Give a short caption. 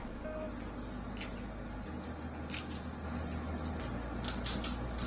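Close-miked eating sounds: fingers picking through chicken sisig on a tray and wet, squishy chewing.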